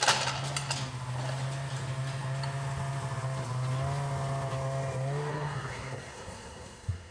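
Ski-Doo Renegade Backcountry 850 E-TEC two-stroke snowmobile engine running at a steady pitch as the sled drives past towing a loaded sleigh, rising slightly in pitch near the end and then fading away. A brief metallic clatter is heard at the very start.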